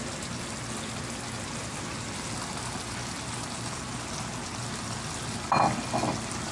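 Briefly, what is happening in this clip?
Meat, peppers and pineapple simmering in sauce in a nonstick skillet, with a faint steady sizzle.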